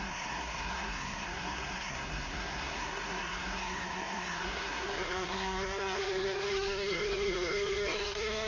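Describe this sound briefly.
Skip Barber formula race car's engine heard from on board at high revs, its pitch climbing slowly under power.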